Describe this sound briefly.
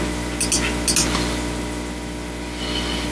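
Typing on a computer keyboard: faint key clicks in irregular bursts with short pauses between them, over a faint steady hum.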